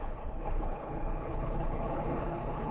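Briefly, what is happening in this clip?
Kawasaki Versys motorcycle engine running steadily at cruising speed, with wind rushing over the microphone.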